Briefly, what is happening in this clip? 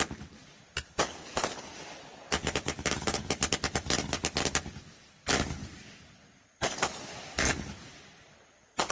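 Multi-shot consumer fireworks cake firing volleys of rapid bangs and crackles, about ten clusters with short gaps between them.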